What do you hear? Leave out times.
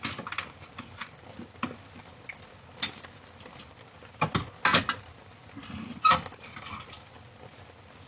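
Close-up handling sounds at a wooden table: scattered knocks and clicks of small things being picked up and set down, and stretches of rustling and rubbing as a wet wipe and its plastic packet are handled and the tabletop is wiped. Faint steady rain runs underneath.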